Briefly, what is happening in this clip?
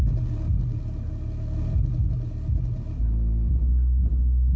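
Bass-boosted rap track played loud through a subwoofer: heavy deep bass under rapped vocals.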